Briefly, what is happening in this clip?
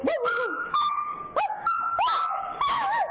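Large dog making a run of high-pitched whining yips and short 'woo-woo' howls, one call after another, each bending up and down in pitch.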